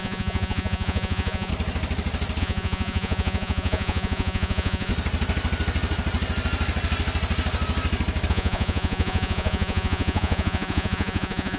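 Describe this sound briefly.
Large sawmill band saw running steadily as a margosa (neem) log is fed through the blade, a loud continuous mechanical drone with a fast, even rattle underneath.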